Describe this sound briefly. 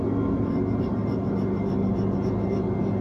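Pencil scratching across paper as fur is sketched in strokes, over a steady low hum.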